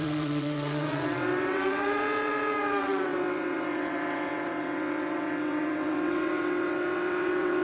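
Motorcycle engines held at high revs: a loud, steady, siren-like note whose pitch drifts slowly up and down. A lower second note stops about a second in, leaving one held pitch.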